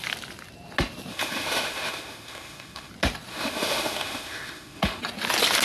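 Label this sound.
digging tool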